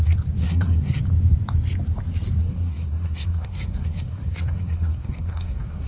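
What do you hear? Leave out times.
A cat chewing and crunching something with its head down among dry leaves: a quick, irregular run of small crisp crunches over a low steady rumble.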